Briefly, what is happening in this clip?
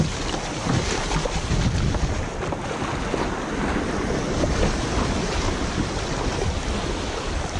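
River water rushing through a riffle and splashing against a kayak's hull, with wind buffeting the microphone.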